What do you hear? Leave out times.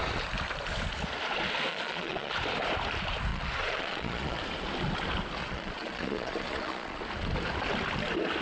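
Sea waves washing against shoreline rocks in irregular surges, with wind buffeting the microphone.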